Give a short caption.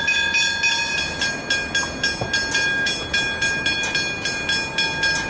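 Westinghouse Hybrid Bell (Gen 2) level-crossing bells ringing steadily with rapid strikes.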